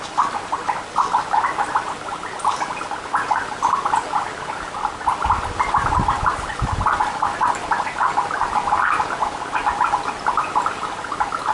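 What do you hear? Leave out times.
Breath blown through a drinking straw into a glass of water, bubbling continuously as a dense run of rapid small pops, with now and then a low thump. The exhaled carbon dioxide is being bubbled in to acidify the water.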